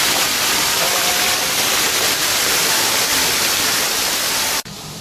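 Running water of a small rocky garden stream, a steady loud rush that cuts off suddenly about four and a half seconds in.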